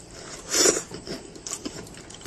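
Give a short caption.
A person eating rice and curry by hand: chewing and wet mouth smacks.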